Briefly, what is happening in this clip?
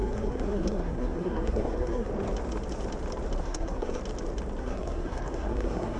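Jeep driving on a gravel road: a steady rumble of engine and tyres with scattered small clicks of gravel.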